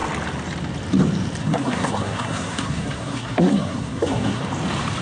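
Shallow swamp water sloshing and swishing a few times as someone moves through it, over a low steady background hiss.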